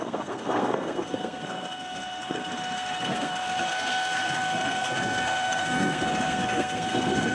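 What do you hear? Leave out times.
A utility service truck's machinery running with a continuous mechanical rush.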